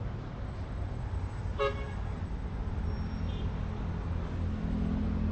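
Wind buffeting the microphone with an uneven low rumble, and a short horn-like toot about two seconds in.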